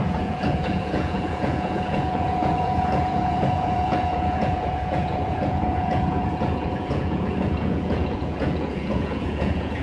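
Plastic-bag cutting and heat-sealing machines running: a fast, even mechanical clatter over a low rumble, with a steady high whine.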